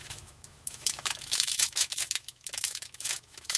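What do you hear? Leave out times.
Foil trading-card pack wrapper being torn open and crinkled by hand.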